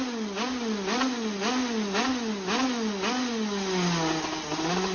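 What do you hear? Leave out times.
Two-stroke racing kart engine free-revving on its stand, the throttle blipped over and over so the note sweeps up and falls back.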